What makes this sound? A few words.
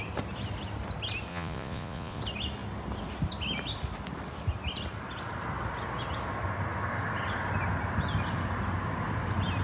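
bird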